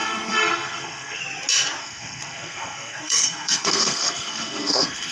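Metal slotted spoon scraping and clinking against a steel cooking pot while boiled beef liver is scooped out of its water. There are a few sharp clinks, about one and a half, three, and three and a half seconds in.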